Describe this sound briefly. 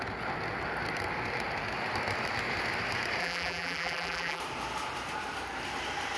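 O-gauge model train, an MTH Big Boy steam locomotive hauling a long consist of freight cars, rolling on three-rail track.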